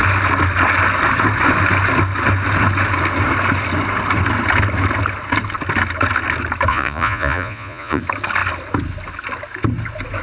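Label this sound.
water splashing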